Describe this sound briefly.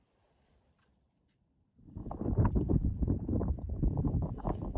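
Wind buffeting the microphone on an exposed mountain ridge.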